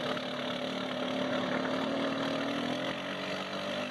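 Lifted ATV engine running steadily under load as the machine churns through deep mud and water, its note rising slightly about three seconds in.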